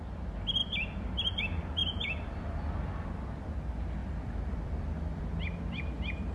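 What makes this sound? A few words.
birds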